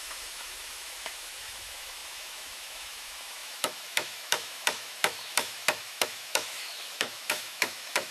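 Machete blade chopping into a green bamboo pole, quick sharp strikes about three a second starting about three and a half seconds in. Before the chopping, a steady rush of running water.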